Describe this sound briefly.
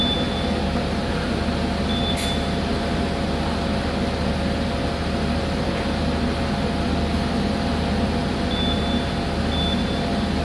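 5-axis CNC machining center running a probe calibration cycle.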